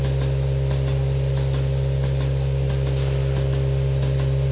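Milking-parlour vacuum system humming steadily, with the milking-machine pulsators ticking in regular pairs about one and a half times a second.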